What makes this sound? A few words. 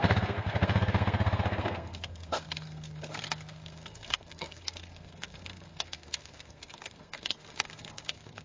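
engine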